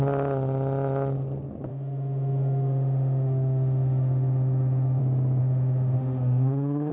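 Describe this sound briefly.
Maserati Quattroporte Sport GT S V8 through a Tubi-style sports exhaust, heard from inside the cabin. It cruises at a steady note with a short rev blip.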